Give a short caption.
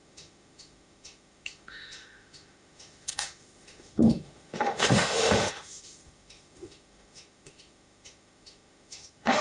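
Packaging being handled: irregular bursts of rustling and crinkling from the thin protective sheet over the laptop and the cardboard box, with a couple of sharp knocks.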